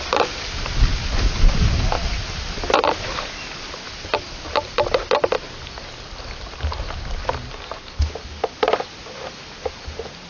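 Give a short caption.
Hands squelching and working through wet green masala paste in a steel plate, making irregular sticky clicks and taps against the metal.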